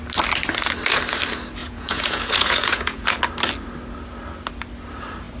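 Twix candy-bar wrapper crinkling as it is handled and the two bars are pulled out of it, in quick sharp crackles that stop about three and a half seconds in.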